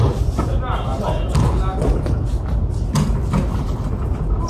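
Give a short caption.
A basketball bouncing on a concrete court in a pickup game: dribbles and bounces come as sharp thuds at irregular intervals, with players' voices calling out between them.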